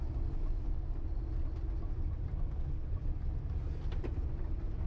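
Heavy truck on the move, heard from inside the cab: a steady low engine and road rumble, with two short knocks near the end.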